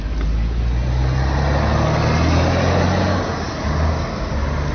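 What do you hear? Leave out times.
A motor vehicle going past.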